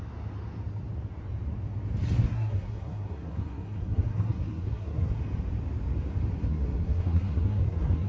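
Engine of a 1972 Ford F100 Ranger pickup running at idle, low and steady, growing louder over the seconds, with city traffic around it. A brief hiss comes about two seconds in.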